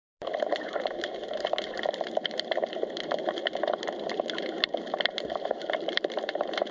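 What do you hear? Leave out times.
Underwater sound on the seabed.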